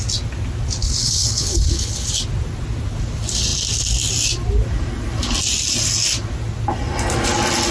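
Straight razor scraping through lathered beard stubble: about four faint strokes, each about a second long.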